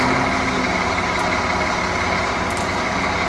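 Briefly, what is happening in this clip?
Mobile crane's diesel engine running steadily.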